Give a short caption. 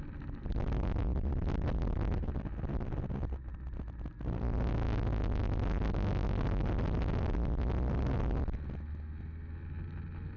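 Vehicle engine running steadily, its pitch rising and falling gently with the revs.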